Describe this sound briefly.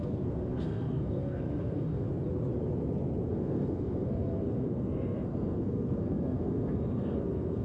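Steady cabin roar of a CRJ700 regional jet in flight: engine and airflow noise heard from a passenger seat, loud and unbroken.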